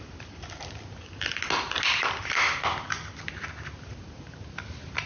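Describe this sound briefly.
Small hard plastic cases and toys being handled and opened: clicks, snaps and crackly rattling in about five separate bursts with quiet gaps between.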